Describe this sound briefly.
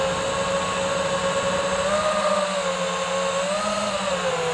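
FPV quadcopter's brushless motors whining, the pitch wavering up and down with the throttle.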